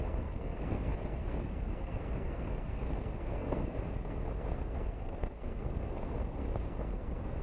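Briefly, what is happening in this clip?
Steady rush of wind on the microphone while riding a 2019 KTM 790 Adventure at road speed, with its 799cc LC8c parallel-twin engine running underneath.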